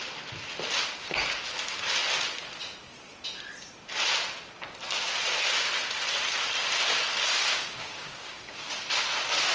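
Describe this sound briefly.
A large crinkly sheet crumpled and rustled by hand, in irregular crackling bursts with short pauses between them.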